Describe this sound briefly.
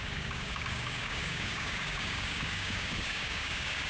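Wind buffeting the microphone as a mountain bike rolls along a dirt-and-gravel trail, giving a continuous low rumble with the hiss and light crunch of tyres on grit.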